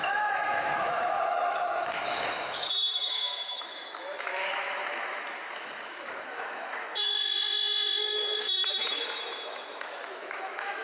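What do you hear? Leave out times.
Basketball game sound in a large sports hall: a ball bouncing on the hardwood court and players' voices calling out.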